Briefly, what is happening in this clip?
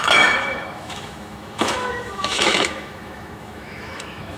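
A ceramic plate handled on a granite countertop.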